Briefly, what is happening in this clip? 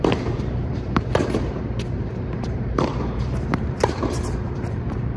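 Tennis rally on a hard court.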